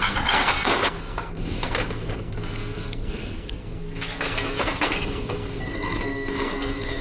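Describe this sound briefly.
Restaurant kitchen clatter: quick knocks of a chef's knife on a cutting board and clinks of plates and utensils over a steady low hum.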